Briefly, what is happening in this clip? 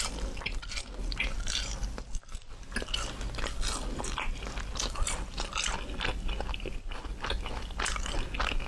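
A person biting and chewing spicy Chinese gluten sheets (la pian), close to a clip-on microphone: a dense run of crunching bites and chewing.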